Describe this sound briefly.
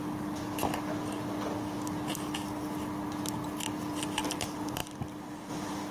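Scattered small clicks and taps from makeup items being handled at a dressing table.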